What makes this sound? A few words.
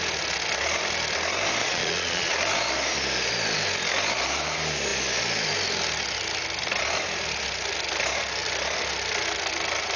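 diesel engine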